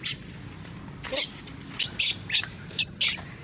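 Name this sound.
monkey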